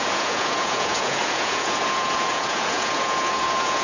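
Heavy rain falling in a steady downpour: a dense, even hiss of drops splashing onto grass, pavement and standing water.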